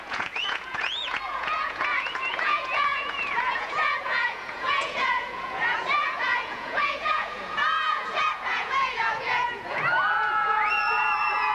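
An audience cheering and shouting, with many high-pitched voices calling out in short, overlapping whoops and shouts. A few longer held notes rise out of it near the end.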